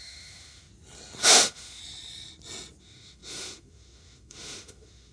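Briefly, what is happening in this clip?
Cobra hissing in a wire-mesh cage trap.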